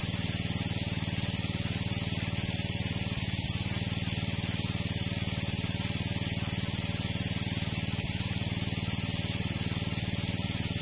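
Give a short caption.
Water pump running steadily, a constant hum under a loud, even hiss of rushing water as the pond is pumped down.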